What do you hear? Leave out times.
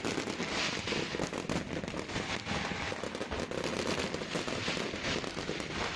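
Large aerial fireworks display: a dense barrage of bangs and crackling from many shells bursting at once, closely packed and without let-up.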